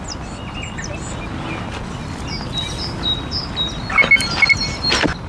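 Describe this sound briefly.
Steady hiss of rain on a riverbank.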